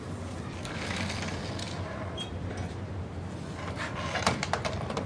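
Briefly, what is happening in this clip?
Clicks, knocks and clatter of a window cleaner's water hose being dragged and stowed among hose reels in the back of a van, over a steady low hum.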